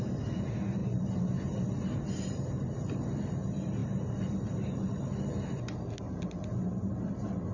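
Pingxi Line diesel railcar running along the track, heard from inside at the rear of the train: a steady low rumble of engine and wheels, with a few light clicks about five and a half seconds in.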